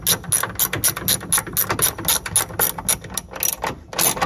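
Socket ratchet clicking rapidly as a nut is run down onto a mounting stud, about six clicks a second, with a brief pause near the end.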